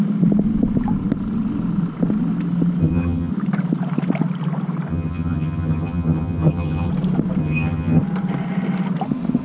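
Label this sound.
boat motor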